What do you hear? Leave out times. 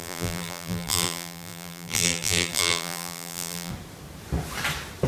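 A few sharp knocks and clicks in a small room.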